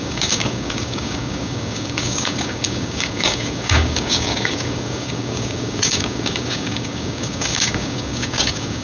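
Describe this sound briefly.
Chrome trading cards being handled and slid into plastic card sleeves: scattered faint rustles and sharp little clicks and taps of card and plastic, a few of them louder as cards are set down.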